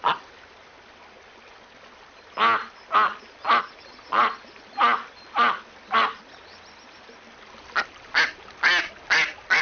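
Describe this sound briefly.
Ducks quacking.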